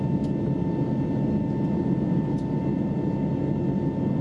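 Steady in-cabin noise of an Airbus A321neo just after takeoff: the deep rumble of its Pratt & Whitney geared turbofan engines and rushing air, with a steady high whine on top.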